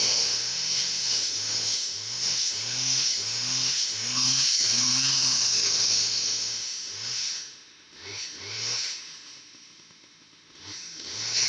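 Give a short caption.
Husqvarna 570 two-stroke chainsaw cutting timber, its engine rising and falling in pitch as the throttle and load change.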